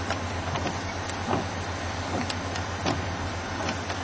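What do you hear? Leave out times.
Steady rushing storm wind with a low, even hum underneath and scattered light ticks throughout.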